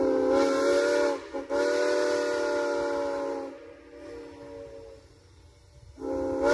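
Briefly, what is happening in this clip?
A steam locomotive blowing the Lancaster, Oxford and Southern 'ghost whistle' for a grade crossing: two long blasts with a brief break between them.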